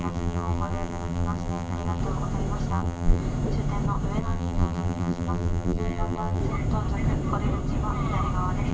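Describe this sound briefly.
Interior running noise of a JR 651-series limited express electric train pulling into a station platform: a steady low hum with wheel and rolling noise. Indistinct voices can be heard over it.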